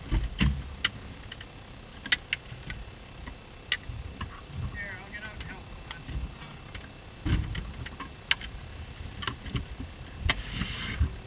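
Scattered clicks, knocks and a few low thumps inside a parked race car's cockpit with the engine off, as a driver shifts in the seat and the steering wheel is taken off its quick-release hub.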